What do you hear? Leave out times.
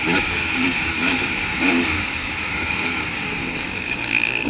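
Off-road enduro motorcycle engine revving up and down continuously while riding a rough trail.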